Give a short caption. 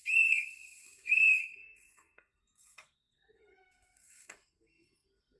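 Two short, loud, high-pitched whistle tones.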